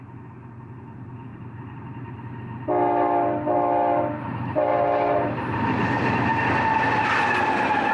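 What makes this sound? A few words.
freight train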